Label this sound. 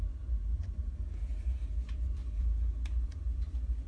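wall scanner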